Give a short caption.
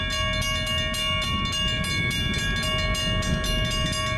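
A distant locomotive horn sounds a short blast. Later the grade crossing's mechanical bells, a WCH and a Safetran bell, start ringing rapidly and keep on as the crossing activates for the approaching train. More short horn blasts sound over the bells.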